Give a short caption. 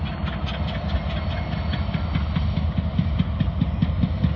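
Union Pacific diesel freight locomotives running, a steady low rumble with a fast, regular clatter over it.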